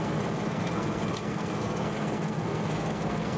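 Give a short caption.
A small motorboat's engine running steadily as the boat moves under way, an even, unbroken drone.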